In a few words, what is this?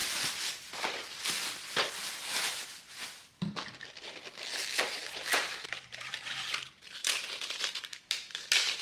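rain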